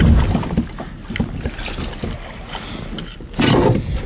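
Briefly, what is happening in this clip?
Plastic fishing kayak being launched and got under way: irregular knocks and bumps on the hull and gear.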